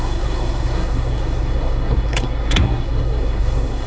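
Inside the cabin of a 2012 Hyundai Tucson with the engine running: a steady low hum, with two light clicks a little after halfway through.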